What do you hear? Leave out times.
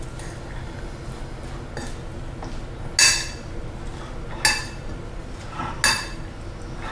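Fork stirring a chopped salad on a plate, with sharp clinks of metal on the plate.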